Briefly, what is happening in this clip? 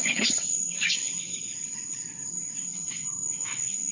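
Insects chirring in a steady high-pitched drone.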